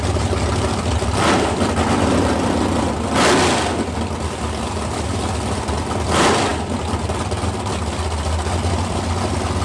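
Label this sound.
race car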